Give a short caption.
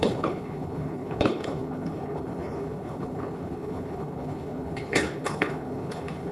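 Plastic Duplo bricks clacking against each other and the wooden tabletop as they are handled.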